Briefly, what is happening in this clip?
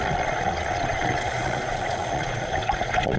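Scuba diver breathing through a regulator underwater.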